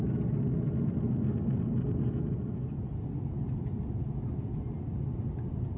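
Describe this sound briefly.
Steady cabin noise of a jet airliner in descent.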